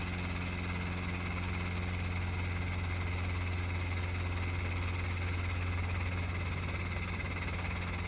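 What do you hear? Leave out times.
Light training helicopter heard from inside the cockpit while hover-taxiing: a steady drone of engine and rotor, with a strong low hum and its overtones.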